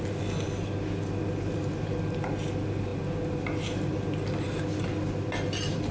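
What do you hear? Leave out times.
Kitchen knife slicing orange segments on a wooden cutting board: faint, irregular taps of the blade on the board over a steady low hum.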